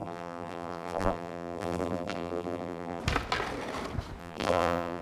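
Skateboard wheels rolling on concrete, with several sharp clacks of the board. The loudest smack comes about three-quarters of the way through, as the board works a concrete ledge.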